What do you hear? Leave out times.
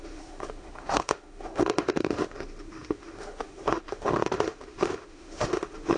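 Close-miked biting and chewing of hard, crunchy pink crystal sweets.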